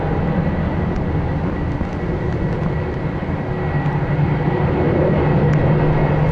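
ATR 72-600 turboprop's engines running as the plane lines up on the runway for takeoff: a steady hum and whine that grows louder over the last few seconds. A low rumble of wind runs under it.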